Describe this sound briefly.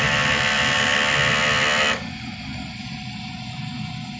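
DTF printer running its head-cleaning cycle: a steady low machine hum.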